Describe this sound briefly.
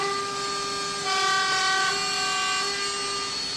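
CNC tenoning machine's router spindle whining as it spins up.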